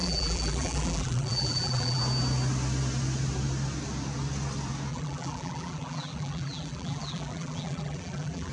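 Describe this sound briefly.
A passing motor vehicle.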